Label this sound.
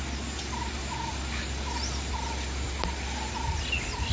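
outdoor ambience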